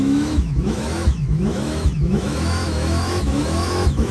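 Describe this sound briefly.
Car engine revved hard again and again during a burnout, heard from inside the cabin, its pitch rising and falling with each rev.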